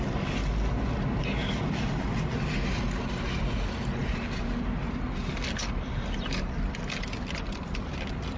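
Paper fast-food wrapper crinkling and rustling in the hands, in short crackles, with chewing, over a steady low hum in a car cabin.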